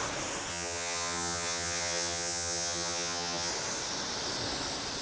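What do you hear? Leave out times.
Active 2.0 pressure washer running, its high-pressure jet spraying foam off a car: a steady motor hum under a loud hiss of spray.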